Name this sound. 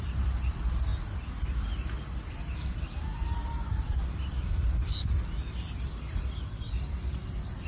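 ambience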